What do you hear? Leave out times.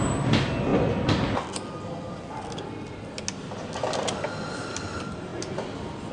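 Factory assembly-line machinery and an industrial robot arm running with a dense mechanical whir and two short high whines.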